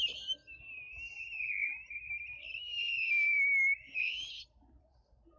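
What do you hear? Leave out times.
A person making a long, high whistle-like squeak with the mouth, the pitch wavering and sliding slowly down.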